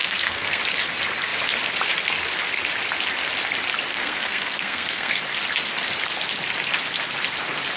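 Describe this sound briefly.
Steady rain falling on foliage and wet ground, a constant hiss with many separate drops ticking close by.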